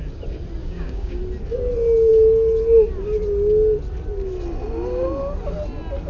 grey seal soundscape ... mainly females and pups ... parabolic ... bird calls from ... skylark ... wagtail ... redshank ... linnet ... pied wagtail ... curlew ... starling ... all sorts of background noise ... and a human baby ...